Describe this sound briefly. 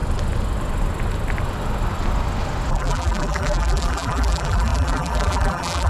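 Car travelling along a highway.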